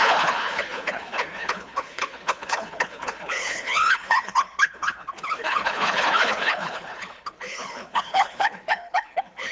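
A woman laughing hard in long, rhythmic fits, with a high squeal rising in pitch about three and a half seconds in. An audience laughs along at the start and again around five and a half seconds in.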